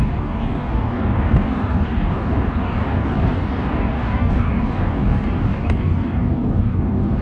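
Steady road and engine noise of a car driving at speed through a road tunnel, heard from inside the cabin, heavy in the low range.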